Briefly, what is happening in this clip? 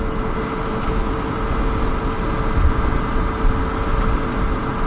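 Asphalt paver running steadily as its screed lays fresh asphalt: a dense low diesel rumble with a steady hum over it.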